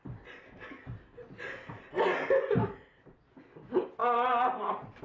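Young people laughing and giggling in a small room, in irregular breathy bursts, with a drawn-out wavering laugh about three and a half seconds in.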